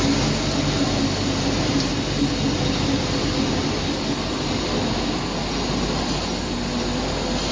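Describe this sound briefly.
Stainless-steel rotary drum dry-cleaning machine for chili peppers and spices running: a steady rumbling drone of the turning drum and its drive.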